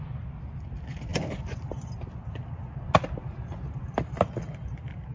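Several sharp knocks and clicks, the loudest about three seconds in and two more close together near four seconds, over a steady low rumble.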